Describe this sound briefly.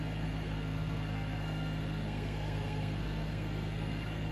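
LS XR3135 compact tractor's diesel engine running steadily while its backhoe lifts a dirt-packed stump, with a few faint knocks.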